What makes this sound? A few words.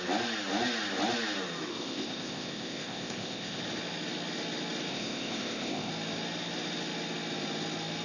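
model boat engine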